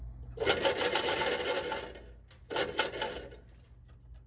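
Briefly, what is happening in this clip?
Shooting-range target carrier motor running in four runs as the lane switch is pressed.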